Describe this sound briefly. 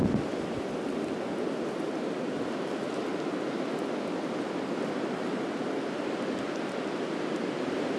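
Steady wash of surf on a beach, with footsteps crunching and squishing in sand.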